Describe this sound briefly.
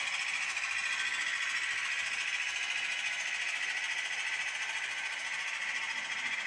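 A long model-railway freight train of hopper wagons rolling along the track, a steady rolling noise that slowly grows fainter.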